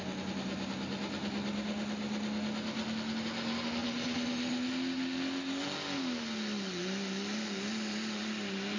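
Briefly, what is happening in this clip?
Four-wheel-drive diesel pickup in the 2.6-inch turbo class at full throttle pulling a weight sled.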